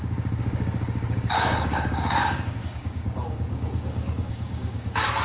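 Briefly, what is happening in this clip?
A small engine running steadily with a rapid low pulse.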